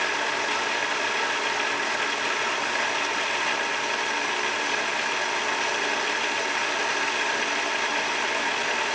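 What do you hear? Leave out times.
Craftex mini lathe running steadily under leadscrew power feed, the motor and gear train whirring as the carriage drives itself through a light 10 thou finishing cut.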